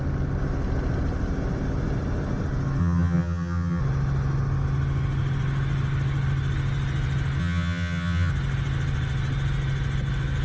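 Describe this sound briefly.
Steady drone of a light helicopter in flight, heard from inside the cabin: a strong low hum from the engine and rotors over a rushing noise.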